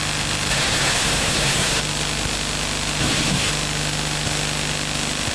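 Steady hiss with a low mains hum and no programme sound: the background noise of an old videotape recording.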